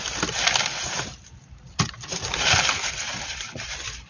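Plastic bags and thin plastic gloves rustling and crinkling as tomatoes are handled and set into a plastic crate, with a sharp knock about two seconds in.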